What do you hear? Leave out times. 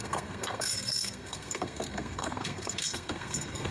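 Irregular clicks and knocks with light metallic jingling from hands handling a head unit and its dash trim in a car's centre console.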